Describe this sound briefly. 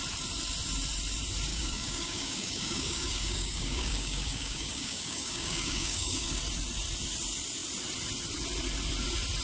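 Self-built PrintNC CNC router milling a 6061 aluminium plate, a steady hissing noise of spindle and cut.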